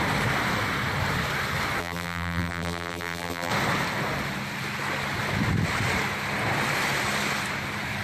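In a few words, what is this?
ocean waves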